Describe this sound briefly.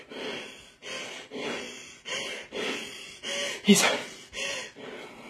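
A woman imitating laboured breathing.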